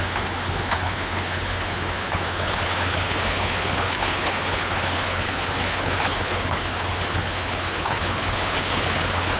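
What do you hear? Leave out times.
Steady rain falling, with scattered drops ticking sharply on a nearby surface, over a constant low rumble.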